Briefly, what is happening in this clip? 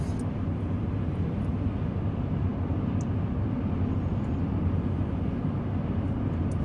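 Steady low rumble of a car's road and engine noise heard from inside the cabin at highway speed.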